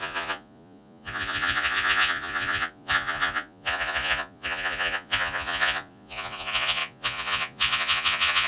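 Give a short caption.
Typing on a Linworks mechanical keyboard with a translucent polycarbonate case and lubed Everglide Red V2 linear switches.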